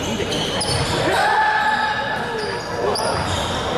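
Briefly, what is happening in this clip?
Basketball game sounds in a large, echoing gym: a ball bouncing, short high sneaker squeaks and players' indistinct calls.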